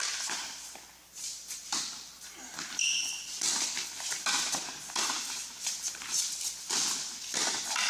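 Doubles tennis rally on an indoor court: tennis balls struck by rackets and bouncing, a sharp knock every second or so, with footsteps and a brief high shoe squeak about two and a half seconds in.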